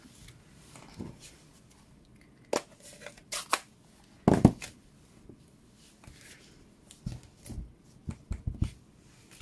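Paper-crafting handling on a tabletop: paper sliding, and an ink pad lid snapping open with a few sharp clicks and knocks. Then a run of light taps as a clear acrylic stamp block is inked on the pad and pressed onto card. Near the end a woman's voice gives a brief wordless hum.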